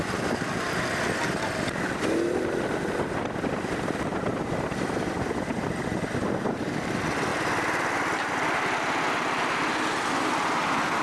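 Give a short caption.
Honda Z50-type mini bike's small single-cylinder four-stroke engine running under way.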